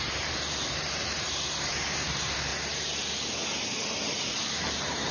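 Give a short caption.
Pressure washer blasting water onto a downhill mountain bike: a loud, steady hiss of spray over the low hum of the washer's pump motor.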